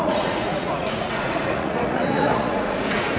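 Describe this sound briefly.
Indistinct background chatter of many people, steady throughout and echoing in a large sports hall.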